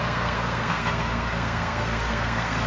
Tractor mowing the fields
A tractor is passing by the microphone multiple times mowing a big field.
Recorded in a farmhouse in Gasel, Switzerland.
countryside, pasture, rural, grazing, agriculture, soundscape, ambient, field, ambiance, ambience, tractor, estate, farmland, recording, atmosphere, farming-land, farming, meadow-land, meadow, landscape, country, agricultural, fieldrecording, meadowland, land, field-recording